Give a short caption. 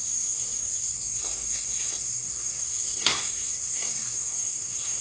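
Steady high-pitched insect chorus, with a few faint chirps and three sharp clicks spread through it.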